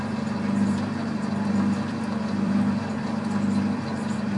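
Small Boxford lathe running steadily with a hum while screw-cutting a 12 mm metric thread, its leadscrew driven through a metric change-gear train.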